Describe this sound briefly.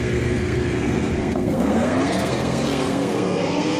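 A drag-prepped pickup truck's engine rumbles loudly and steadily at the starting line.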